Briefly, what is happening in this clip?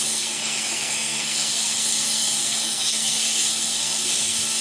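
Hot air rework station blowing steadily, a constant hiss with a faint low hum, as it heats a fluxed chip on a laptop motherboard to desolder it.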